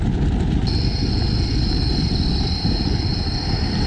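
Off-road vehicle driving, a steady low engine and road rumble, with a thin high steady whine joining about half a second in.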